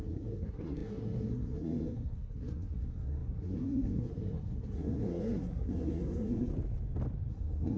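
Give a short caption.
Dirt bike engine revving as it is ridden, its pitch rising and falling with the throttle.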